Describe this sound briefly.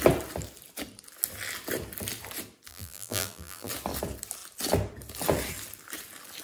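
Hands kneading and squeezing glossy slime mixed with foam beads and glitter.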